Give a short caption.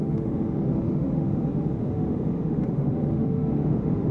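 Airbus A319 taxiing, heard from inside the passenger cabin.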